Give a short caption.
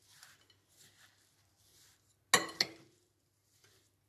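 Metal spoon knocking and clinking against a glass mixing bowl while stirring a grated-pumpkin filling.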